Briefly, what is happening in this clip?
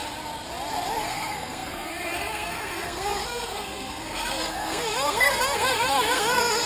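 Several 1/8-scale nitro RC buggy engines on the track at once, each one's high whine rising and falling over and over as the cars accelerate and back off.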